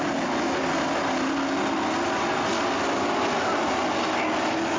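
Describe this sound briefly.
Pro truck dirt-track race engines running hard together: a loud, steady drone with several engine notes wavering slightly against one another as the trucks pass.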